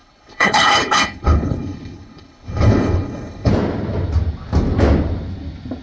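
Cookware and utensils being handled at a kitchen stove: a sharp rattling clatter about half a second in, then four or five softer knocks and scrapes.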